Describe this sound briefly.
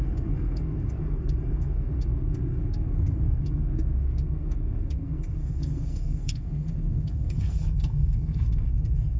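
Car cabin noise while driving: a steady low rumble of engine and tyres.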